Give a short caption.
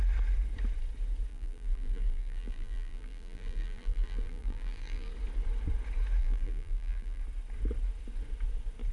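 Wind buffeting the microphone as a skier moves downhill, a rumble that rises and falls throughout.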